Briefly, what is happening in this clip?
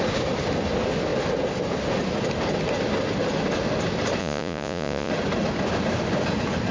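A freight train's covered hopper cars rolling past, their steel wheels running steadily and loudly on the rails.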